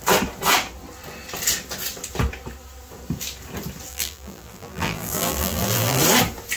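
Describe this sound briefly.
Old brood comb being scraped off a wooden frame with a hand scraper: rough scratching strokes of the blade through the wax, with chunks of comb dropping into a plastic bucket.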